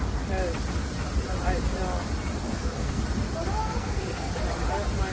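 Steady low rumble of an open-sided passenger train car rolling along the track, with faint voices of people talking over it.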